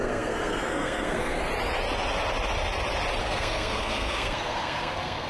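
Cars wading through a flooded road: a loud, steady rush of water thrown up by their tyres, with traffic noise underneath. It drops and changes abruptly about four and a half seconds in.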